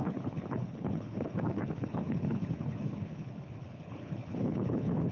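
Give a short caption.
GE GEU40 diesel-electric locomotive's engine idling close by, with an uneven, rising and falling sound that has wind buffeting the microphone in it.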